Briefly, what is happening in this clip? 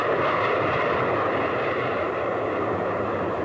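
Jet noise of a low-flying BAC Jet Provost jet trainer passing overhead.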